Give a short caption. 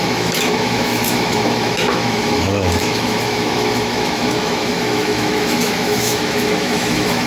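Steady low mechanical hum of a kitchen appliance motor, with a few light clicks and knocks from kitchen utensils being handled.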